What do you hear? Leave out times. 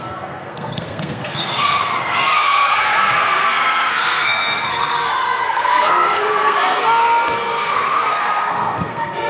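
Girls' volleyball in a gym: players' high voices calling and cheering over one another, with the ball being struck and bouncing on the hardwood court, echoing in the hall.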